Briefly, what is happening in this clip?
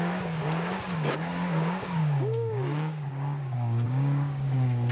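Modified Suzuki Jimny's engine revving up and down repeatedly under load as the 4x4 crawls up a steep dirt slope, with a few sharp knocks along the way.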